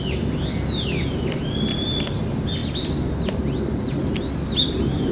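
A songbird calling in a run of short, clear notes that each rise and fall, about two a second, over a steady low background rumble; it cuts off abruptly near the end.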